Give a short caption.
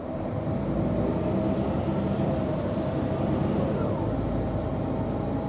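Mercedes-Benz O530G Citaro Facelift articulated diesel bus heard from inside while driving: a steady engine drone with a high whine that wavers slightly up and down.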